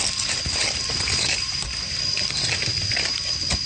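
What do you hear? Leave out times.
Dry forest-floor leaves crackling and rustling under footsteps and hands working through the litter, in many irregular clicks. A steady high-pitched drone runs underneath throughout.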